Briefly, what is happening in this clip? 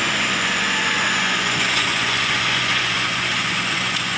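Heavy diesel engines of a mini excavator and a concrete mixer truck running steadily during loading.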